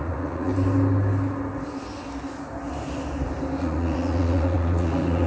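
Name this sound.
hum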